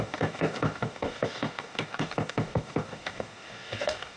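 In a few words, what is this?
rubber stamp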